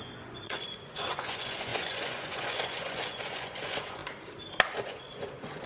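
Tissue paper rustling and crinkling as it is folded and pressed down inside a cardboard gift box, with one sharp tap about four and a half seconds in.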